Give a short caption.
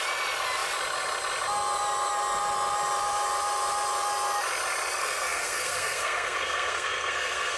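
Radio-controlled excavator's electric motors and gearboxes whining steadily as it digs.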